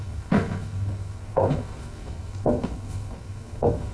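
A slow, even series of short knocks or clicks, about one a second, four in all, over a steady low hum.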